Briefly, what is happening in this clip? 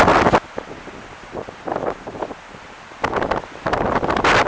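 Gusty wind buffeting the microphone.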